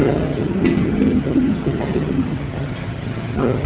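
Low, indistinct voices and soft chuckling in the room after a funny story, trailing off about halfway through.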